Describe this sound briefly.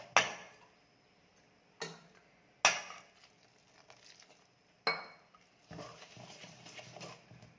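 Steel ladle stirring rice flour in a stainless steel bowl as hot water is worked in for idiyappam dough: soft scraping with four sharp metallic clinks against the bowl.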